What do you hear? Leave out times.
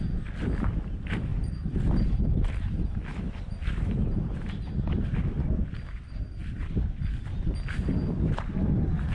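Footsteps crunching through dry crop stubble and straw at a steady walking pace.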